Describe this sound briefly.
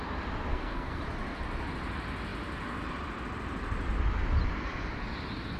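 Jet engines of a four-engined Airbus A340 airliner running as it taxis, heard as a steady broad rumble and hiss.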